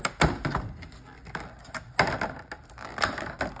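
Plastic packaging and cardboard of a trading card collection box being torn open and handled: an irregular run of crinkles, clicks and light taps.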